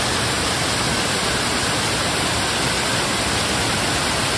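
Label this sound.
waterfall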